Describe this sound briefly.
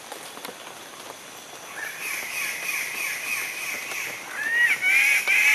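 Standardwing birds of paradise screeching loudly: the display calls of males at their lek.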